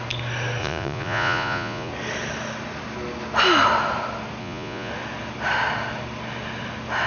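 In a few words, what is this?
breathing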